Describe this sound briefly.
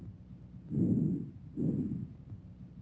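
Recorded normal breath sounds heard through a stethoscope.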